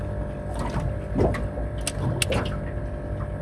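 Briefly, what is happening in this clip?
Water lapping and sloshing against the hull of a small fishing boat, with irregular small clicks and knocks, over a steady low hum.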